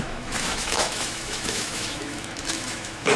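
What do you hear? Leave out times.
A cardboard trading-card box being handled and opened by hand: an outer sleeve slid off and a fitted lid lifted, with a string of knocks and scrapes on the table.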